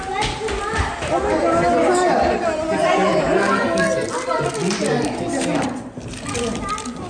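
Overlapping chatter of several children and young people talking at once, no single voice clear.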